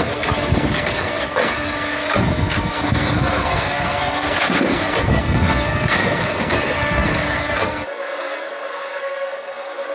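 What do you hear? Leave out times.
Firewood processor running.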